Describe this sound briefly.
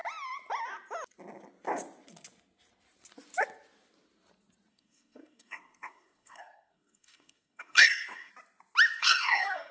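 Excited puppies barking in short, high-pitched bursts as they play, with quiet gaps between.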